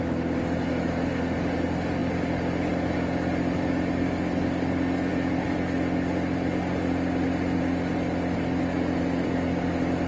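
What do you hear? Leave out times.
Motorbike engine running steadily at a constant cruising speed, heard from the rider's seat.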